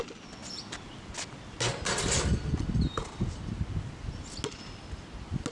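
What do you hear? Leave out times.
Basketball bouncing on a hard outdoor court: a series of sharp single thuds at uneven spacing.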